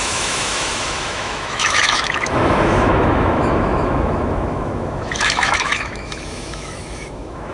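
Scuba diver breathing through a regulator underwater: a steady inhalation hiss, then from about two seconds in a burst of exhaled bubbles rumbling and crackling for about three and a half seconds.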